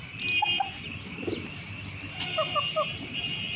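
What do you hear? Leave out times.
Chicks peeping: a string of short, high peeps that fall in pitch.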